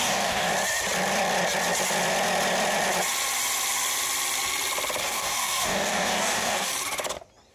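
Evolve GT electric skateboard's belt-driven motors at full throttle, spinning the rubber wheels against concrete in a burnout while loaded up toward stall. The rider puts the slipping in the drive down to a loose belt. The sound cuts off suddenly near the end.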